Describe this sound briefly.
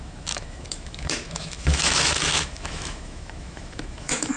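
Paper tissue and cardboard rustling and crinkling as they are handled, in several short bouts, with a few sharp clicks and knocks from the steel battery safe box being moved and opened.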